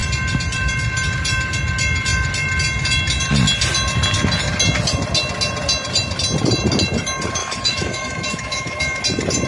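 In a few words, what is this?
freight train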